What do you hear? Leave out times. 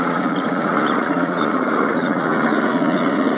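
Radio-controlled Leopard 1 model tanks driving, with a steady engine-like running sound from the models.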